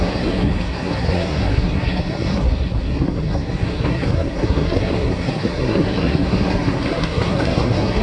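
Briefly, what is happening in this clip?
Freight train of covered hoppers and tank cars rolling past close by: a steady rumble of steel wheels with rhythmic clickety-clack over the rail joints.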